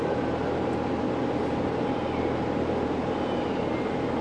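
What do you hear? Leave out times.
50-inch push-pull box exhaust fan with a 1.1 kW single-phase four-pole motor running steadily: a constant rush of air with a low hum and a faint steady whine.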